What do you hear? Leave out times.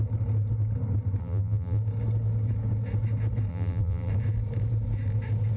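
Loud, steady low rumble of wind and road vibration on a handlebar-mounted GoPro Hero 2 on a moving bicycle.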